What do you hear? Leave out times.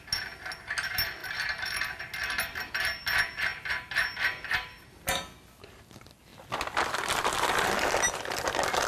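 Steel bolts, washers and nuts clinking and scraping against each other and the weight bar as they are handled and fitted by hand, with short metallic rings. In between, a clear plastic hardware bag rustles in two longer stretches.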